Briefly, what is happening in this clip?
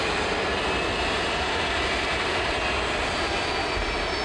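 Amerijet Boeing 767-300F freighter's jet engines running at low taxi power as it taxis on the runway: a steady rush with a faint whine that glides up and down.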